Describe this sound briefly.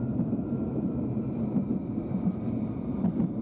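Interior of a light-rail tram running along the track: steady wheel-and-rail rumble with an occasional click over the rails.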